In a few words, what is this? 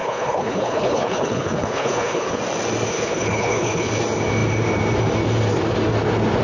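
train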